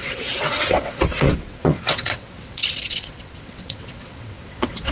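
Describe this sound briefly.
Cardboard shipping box torn open by hand: tearing, scraping and sharp clicks in irregular bursts.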